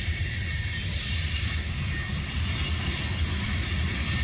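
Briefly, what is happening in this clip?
Freight train of covered hopper cars rolling steadily past: a loud low rumble of steel wheels on rail, with a high hiss and a faint thin squeal above it.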